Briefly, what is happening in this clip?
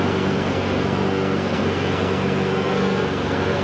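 Champion RV150 single-cylinder four-stroke lawn mower engine pull-started, catching at once and running steadily.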